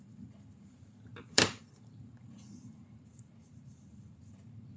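A single sharp click about one and a half seconds in, from drawing tools being handled as a pencil is swapped for a water brush pen. Otherwise faint rustles over low room hum.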